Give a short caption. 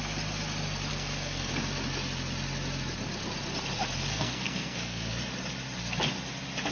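Diesel engine of heavy earth-moving machinery running at a work site.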